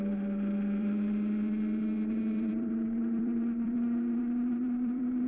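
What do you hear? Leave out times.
Electric drive of a Power Racing Series kart running at race speed: a loud, steady whine whose pitch drifts up and down with speed.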